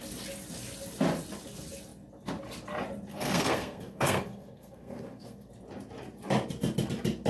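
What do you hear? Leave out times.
Water running from a kitchen tap while dishes clink.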